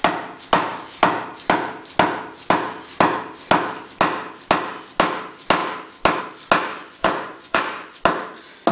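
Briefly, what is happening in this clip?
Dead blow hammer striking a makeshift steel punch, a cut-off piece of 19 mm Allen wrench, to drive the old wedge out of an axe head's eye.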